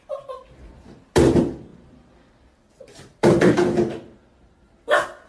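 A puppy jumping up against the side of a bathtub, its paws and body knocking against the tub's side panel. There are three loud knocks about two seconds apart, the middle one a quick cluster of knocks.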